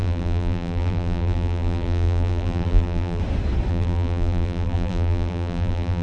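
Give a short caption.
Passenger coach driving at speed: a steady, deep engine and road rumble.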